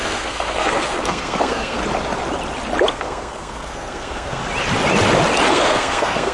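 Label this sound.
water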